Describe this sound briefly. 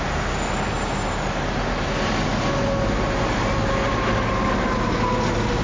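Steady highway traffic.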